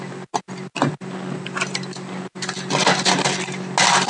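Trading cards being handled, then a foil card-pack wrapper crinkling and crackling as it is torn open, loudest near the end. A steady low hum runs underneath.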